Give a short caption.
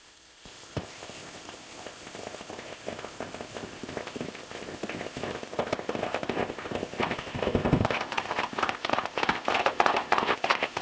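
Horses galloping: a fast, dense clatter of hoofbeats.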